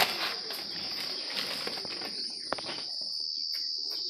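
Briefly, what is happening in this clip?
Cows mooing several times, over a steady high-pitched whine.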